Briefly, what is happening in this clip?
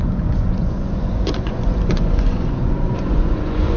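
A BMW 330d E93 convertible's 3.0-litre six-cylinder diesel pulling away and accelerating, its note rising and dropping as it shifts gears, heard from inside the open-top cabin under steady wind and road rumble.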